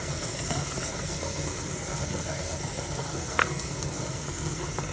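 Steady sizzling of food cooking on the stove, with one short click about three and a half seconds in.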